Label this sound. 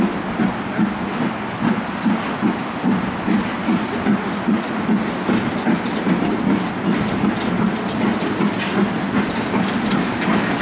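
freight train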